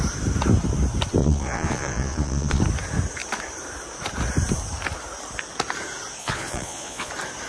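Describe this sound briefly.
Footsteps on a dry, stony dirt trail, uneven and irregular, with brushing against dry scrub.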